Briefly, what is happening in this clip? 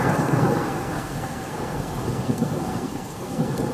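Rolling thunder with rain, slowly dying away with a few swells of rumble.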